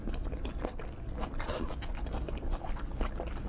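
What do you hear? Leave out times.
Close-miked biting and chewing of coated jelly sweets: irregular mouth clicks and smacks that come and go throughout, over a steady low hum.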